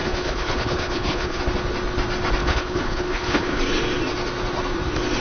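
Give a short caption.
Coloured pencil shading on drawing paper: faint, continuous scratching of short strokes, with a faint steady hum underneath.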